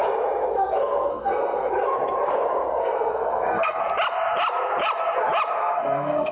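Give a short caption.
Many shelter dogs barking at once in the kennels, a dense, loud, continuous din of overlapping barks.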